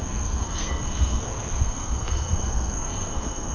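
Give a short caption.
Steady, continuous high-pitched buzzing of forest insects such as crickets or cicadas, with a low rumble underneath.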